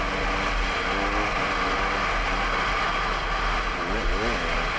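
Dirt bike engine running under throttle, held steady at first and then revving up and down in quick sweeps near the end, with steady wind rush on the helmet-mounted microphone.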